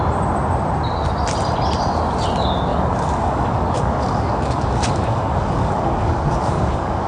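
Footsteps on a grassy, leaf-strewn path, irregular soft steps, with small birds calling in short high notes over a steady outdoor background hiss.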